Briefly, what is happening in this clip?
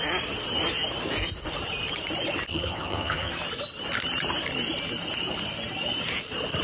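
A steady, high-pitched chorus of frogs calling.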